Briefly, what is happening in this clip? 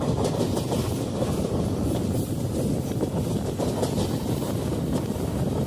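Passenger train running along the line, heard from the coach's open doorway: a steady noise of wheels on the rails, with no speech.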